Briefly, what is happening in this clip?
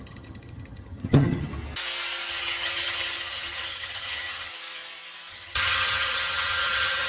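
A few sharp knocks as a wooden handle blank is clamped in a steel bench vise.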